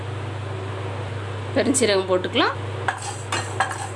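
Fennel seeds tipped into a dry aluminium kadai and stirred with a wooden spatula. There are a few light clicks and scrapes in the last second, over a steady low background hum.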